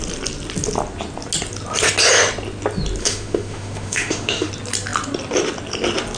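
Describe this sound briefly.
Close-miked eating sounds: chewing and wet mouth clicks, with fingers squelching through water-soaked fermented rice (pakhala bhaat) mixed with mashed greens.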